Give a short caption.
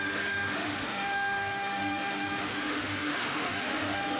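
Steady hum and whine of running CNC machinery.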